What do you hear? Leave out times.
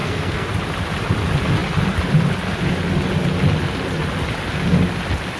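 Heavy rain pouring down.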